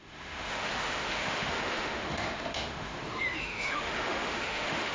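Steady rushing noise like running water, fading in at the start, with two sharp clicks about two seconds in and a few faint high chirps.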